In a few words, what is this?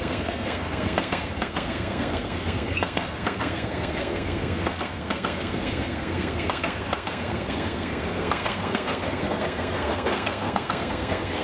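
freight train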